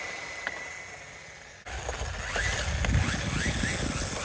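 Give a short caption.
Brushless electric motor of a 1/16-scale RC drift car whining, rising and falling in pitch as the throttle is worked while the car drives and drifts on asphalt.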